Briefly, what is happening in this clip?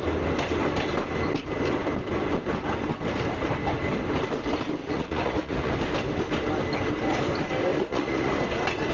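Passenger train coach rolling along a station platform as the train arrives, heard from its doorway: a steady rumble with the clatter of wheels over rail joints, and a faint thin high tone running through it.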